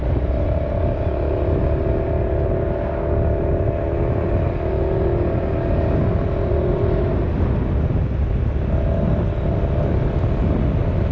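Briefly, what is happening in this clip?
A vehicle running while under way.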